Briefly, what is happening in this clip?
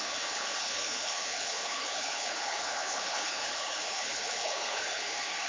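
Handheld hair dryer running steadily, blowing air over wet poured paint, a steady rush with a thin whine.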